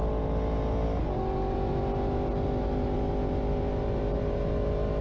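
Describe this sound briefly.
Yamaha R1 inline-four sport-bike engine through a Graves aftermarket exhaust, accelerating hard with its pitch climbing.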